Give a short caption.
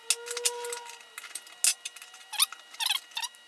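Steel parts of a Stanley Bailey #4 hand plane clinking and clicking in a run of light taps as the blade and lever cap are fitted and a screw is turned with a screwdriver.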